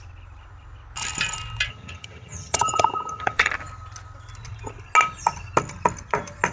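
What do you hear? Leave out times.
Whole spice seeds clinking into an aluminium mortar.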